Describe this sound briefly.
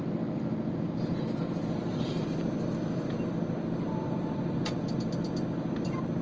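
Steady low rumble of a car on the move.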